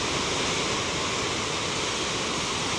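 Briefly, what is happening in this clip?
Heavy storm surf breaking and washing white over shoreline rocks: a steady, loud rush of churning water and foam with no separate crashes.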